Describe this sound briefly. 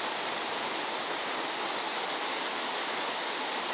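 Heavy rain and flowing floodwater, an even, unbroken hiss.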